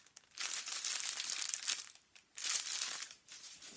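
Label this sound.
plastic bag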